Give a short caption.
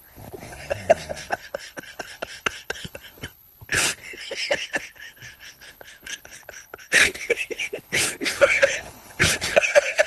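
A person stifling laughter with squeaky snickers and gasps, over runs of quick, light wet taps of fingers on a sleeping pug's tongue.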